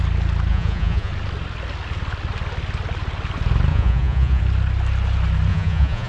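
Muddy water rushing along a flooded dirt track and pouring over a low bank, with a low rumble that drops away about a second in and comes back near the middle.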